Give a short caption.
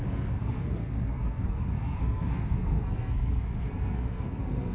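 Steady low rumble of a car on the move, heard from inside its cabin.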